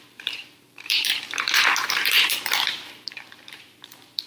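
Paper candy packets crinkling and rustling as they are handled and opened, a dense run of crackles about half a second in that lasts a couple of seconds, with a few single clicks before and after.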